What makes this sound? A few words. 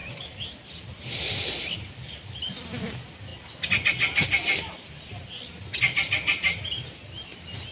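bird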